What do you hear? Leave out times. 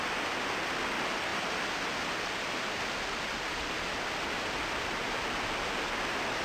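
Steady, even hiss with no separate sounds standing out of it.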